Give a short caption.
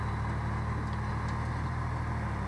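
Large diesel engine of heavy road-building machinery running steadily.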